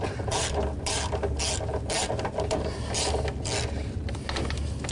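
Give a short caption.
Ratchet wrench clicking in short strokes as it backs out a body ground bolt.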